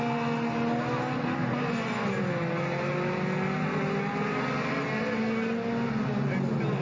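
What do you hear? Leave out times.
Several 1600cc-class autocross cars racing on a dirt track, their engines revving up and down as they pass and slide through the bend. The pitch of the engines rises and falls again and again, with several engines heard at once.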